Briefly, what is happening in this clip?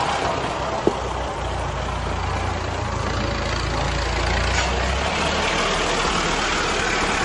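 1948 David Brown Cropmaster tractor's four-cylinder engine running on TVO, fading in and running steadily.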